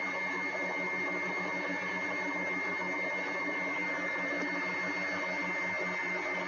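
ProBlend 5 countertop blender running steadily, blending milk and frozen blueberries into a smoothie: an even motor hum with a constant high whine.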